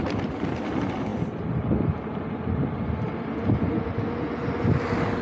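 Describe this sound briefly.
Wind buffeting the microphone over the rumble and rattle of a mountain bike rolling along a mountain road.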